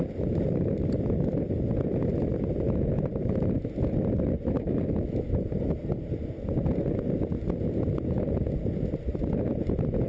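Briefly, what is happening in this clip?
Ford F-250 Super Duty pickup driving over a rough prairie two-track, heard as a loud, steady low rumble of wind and road noise on a camera mounted outside the truck by the front wheel.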